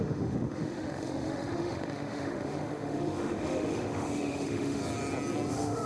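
Off-road motorcycle engines running, a steady drone of dirt bikes. From about halfway through, one engine's held note comes through more clearly, wavering slightly in pitch.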